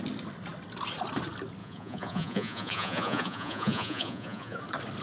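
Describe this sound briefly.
Water lapping and sloshing against the side of a small boat, with scattered small knocks and clicks.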